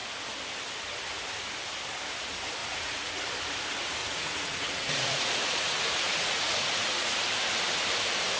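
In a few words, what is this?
water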